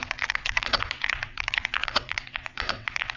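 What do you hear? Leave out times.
Akko MOD007B PC gasket-mounted, foam-filled keyboard with factory-lubed cream yellow magnetic switches being typed on steadily: a fast, continuous run of keystrokes with a few brief pauses.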